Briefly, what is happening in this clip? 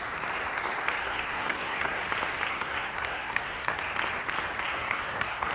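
Audience applause.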